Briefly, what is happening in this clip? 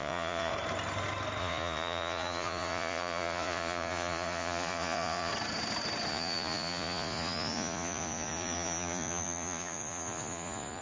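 A tracked self-propelled gun drives past with its engine running and its tracks clattering, over a high whine that rises and falls in pitch.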